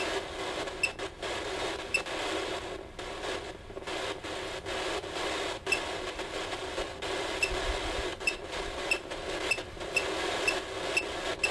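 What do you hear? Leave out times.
Ghost-hunting phone app playing radio-like static through the phone's speaker: a steady crackling hiss full of clicks.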